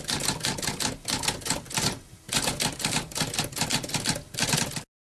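Typewriter keys clacking in a quick run of strikes, with a short pause about two seconds in; the typing stops about five seconds in.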